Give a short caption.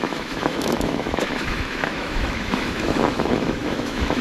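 Vintage mountain bike's 26-inch tyres rolling and crunching through snow, with small crackles and rattles, over wind noise on the microphone.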